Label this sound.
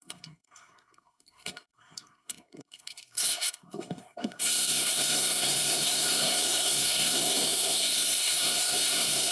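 cordless drill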